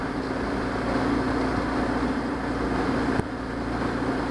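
Johnson 90 hp V4 two-stroke outboard motor running steadily with the boat underway, a constant engine hum under the rush of wind and water. The sound dips briefly about three and a half seconds in.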